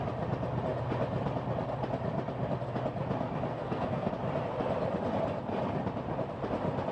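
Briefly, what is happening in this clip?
EMD WDP-4D diesel locomotives: one engine running louder as it approaches.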